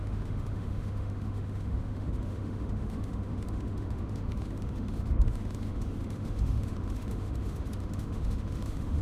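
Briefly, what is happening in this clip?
Rain falling on a car, heard from inside the cabin: a steady low rumble under a fine patter.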